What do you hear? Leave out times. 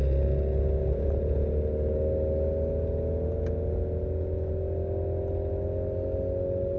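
Car engine and road noise heard from inside a moving car.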